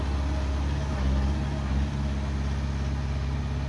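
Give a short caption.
Diesel engine of heavy construction machinery running steadily, a deep continuous hum.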